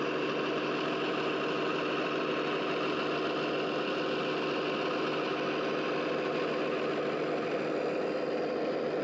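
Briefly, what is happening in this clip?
Engine sound of radio-controlled trucks running steadily.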